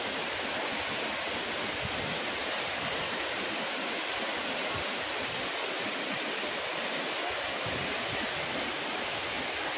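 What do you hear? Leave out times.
A cascading waterfall rushing steadily over rock: a constant, even hiss of falling water.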